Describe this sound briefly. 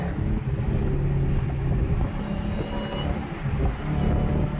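Dodge Charger SRT Hellcat's supercharged 6.2-litre HEMI V8 at hard full-throttle acceleration, heard from inside the cabin. Its pitch climbs, drops back at each upshift, and climbs again several times, with a thin supercharger whine above the engine note.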